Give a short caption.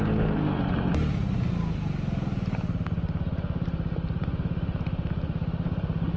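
Honda Ruckus 49cc four-stroke single-cylinder scooter engine running at speed with wet-road noise.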